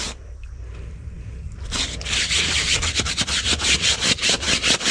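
Stiff brush scrubbing a vehicle seat as it is washed, in quick back-and-forth strokes, several a second. The scrubbing pauses briefly near the start and resumes about two seconds in.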